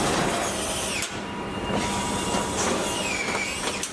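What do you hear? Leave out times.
Car assembly-hall noise.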